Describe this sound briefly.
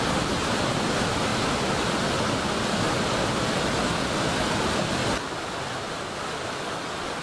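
Steady rushing of mountain stream water and a small waterfall.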